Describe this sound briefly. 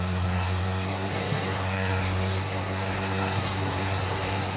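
Claas Crop Tiger 40 combine harvester running, a loud steady heavy engine drone with the dense rattle and whirr of its working machinery over it.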